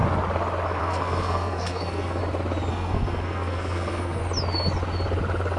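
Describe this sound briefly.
Wind buffeting an outdoor camera microphone, with a steady low hum and occasional low thumps.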